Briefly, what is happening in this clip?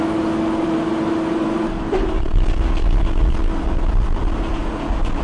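Concrete batching machinery running.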